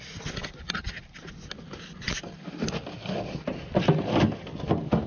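Shovel blade scraping along the bottom of a steel drum burner and scooping hot charcoal, with repeated clinks and knocks of the blade and charcoal on the metal.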